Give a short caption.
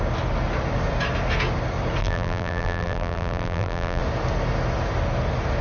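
Heavy diesel machinery running steadily as a log loader sets a log onto a log truck's load, with a few scattered knocks and clicks from the grapple and logs.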